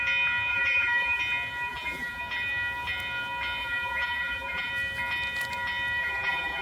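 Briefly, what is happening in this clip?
An approaching Amtrak passenger train sounds its horn.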